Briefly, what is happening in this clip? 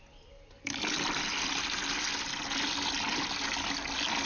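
Water poured from a bowl of soaked urad dal into a plastic tub, washing off the loosened husks.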